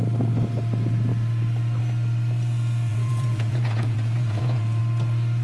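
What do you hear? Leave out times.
L&T-Komatsu PC200 hydraulic excavator's diesel engine running steadily under digging load, with a whine that shifts in pitch, and several clunks and rattles of earth and stones as the bucket digs and dumps into a truck.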